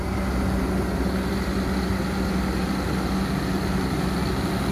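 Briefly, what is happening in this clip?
Cummins diesel engine of a Doosan / Ingersoll Rand 12/150 mobile air compressor running steadily just after starting.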